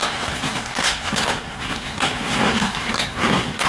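Bubble wrap being popped between the fingers: a string of sharp single pops at irregular intervals, roughly one or two a second, with light crinkling of the plastic in between.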